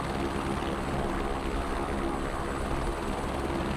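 Helicopter running loudly and steadily, with rotor beat and a thin high turbine whine.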